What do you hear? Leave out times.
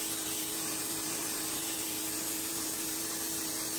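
Pressure washer running steadily, its jet spraying onto a concrete floor: a steady motor hum under the hiss of the spray.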